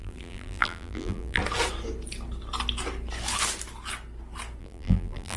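Close-miked chewing of a mouthful of Burger King Whopper, with scattered wet mouth clicks and small crunches. A soft, low thump comes about four and a half seconds in.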